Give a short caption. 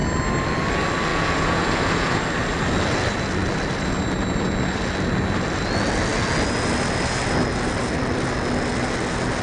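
Airflow rushing over an Easy Glider RC model aeroplane, heard through its onboard camera's microphone.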